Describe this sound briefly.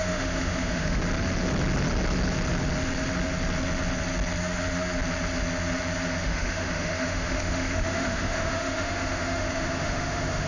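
LaTrax Alias quadcopter's motors and propellers running in flight, a loud, steady whine over a hum, heard close up through the craft's own onboard camera.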